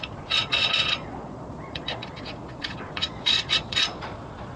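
Steel lug nuts being spun onto wheel studs by hand, with quick metallic clicks and rattles from the nuts on the threads and against the steel wheel, in two short flurries.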